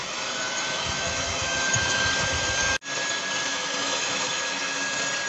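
Electric hand mixer starting up, its motor whine rising in pitch and then running steadily as the beaters whisk oil and powdered sugar. The sound breaks off for an instant a little after halfway.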